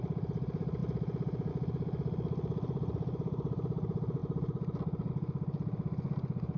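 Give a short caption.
Small engine of a motorized outrigger boat (bangka) running steadily with a fast, even pulse, driving the boat across open sea.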